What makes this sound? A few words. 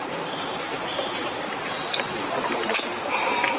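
insects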